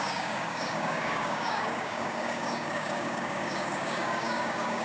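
A naturally aspirated John Deere pulling tractor's engine running hard under load as it drags a weight-transfer sled, at a steady level with no let-up.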